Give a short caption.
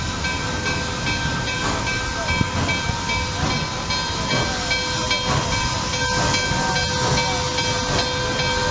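Nickel Plate Road 765, a 2-8-4 Berkshire steam locomotive, rolling slowly past with steam hissing.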